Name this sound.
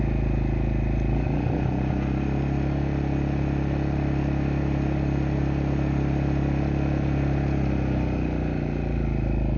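generator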